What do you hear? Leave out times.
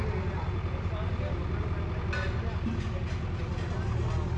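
Heavy diesel machinery running with a loud, deep, steady rumble: a backhoe excavator working beside a loaded tipper truck.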